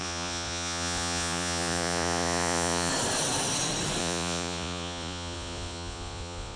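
Twin-engine passenger jet passing low overhead on its landing approach with the gear down: a rushing engine roar that swells to its loudest about halfway through, then fades as the plane moves away.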